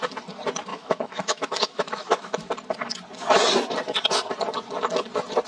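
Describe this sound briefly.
Close-miked eating: biting into and chewing a sauce-covered hamburger, with wet mouth smacks and a dense run of small clicks all the way through.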